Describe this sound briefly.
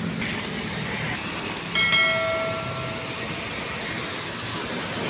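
City street traffic: a steady rush of cars and motorcycles passing on the boulevard.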